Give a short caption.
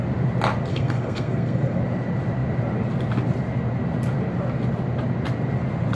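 Steady low hum of cutting-room ventilation machinery.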